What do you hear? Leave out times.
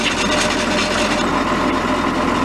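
John Deere tractor engine running steadily and driving a John Deere HX20 rotary mower through its 540 PTO, the mower running smoothly without heavy vibration.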